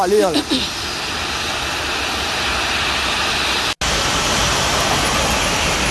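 Steady outdoor traffic noise, a low rumble with hiss, from roadside footage near the airport, with a brief cut-out about three and a half seconds in.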